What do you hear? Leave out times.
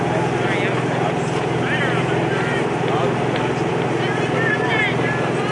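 Distant, indistinct shouts and calls from players and coaches on a soccer field, coming in short scattered bursts, over a steady low mechanical hum.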